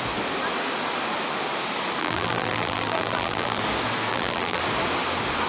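Steady, even rushing noise with a low hum underneath that grows stronger about two seconds in.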